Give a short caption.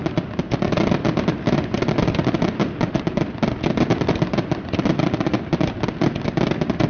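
Aerial fireworks display: a couple of single bangs.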